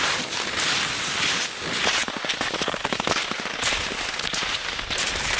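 Cross-country skis sliding and scraping over firm, crusted spring snow: a steady crackling hiss of many small clicks.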